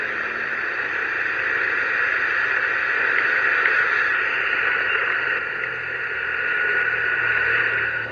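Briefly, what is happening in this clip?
Motor scooter riding on a rain-soaked road: a steady hiss of tyres on wet asphalt and water spray, mixed with wind on the microphone.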